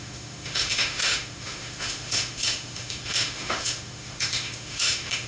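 Crackling of a paper backing liner as it is peeled away from clear transfer tape holding glitter vinyl lettering: a run of short, crisp crinkles beginning about half a second in.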